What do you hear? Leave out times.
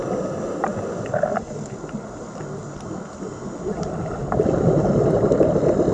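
Scuba diver's breathing heard underwater.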